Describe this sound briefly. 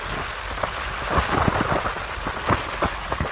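Wind rushing over a phone microphone on an open boat at sea, with water splashing and irregular knocks against the hull.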